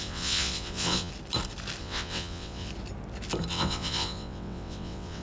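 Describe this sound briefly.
Knife and fork cutting through flaky baked puff pastry: the crisp layers crackle and crunch in two bouts.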